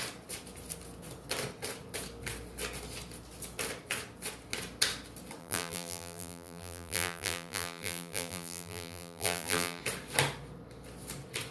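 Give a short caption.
A deck of tarot or oracle cards being shuffled by hand.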